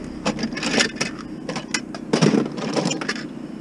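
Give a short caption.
Die-cast toy cars of the Hot Wheels type clinking and rattling against each other in a box as it is tipped and rummaged through, in several short spells of sharp metallic clicks.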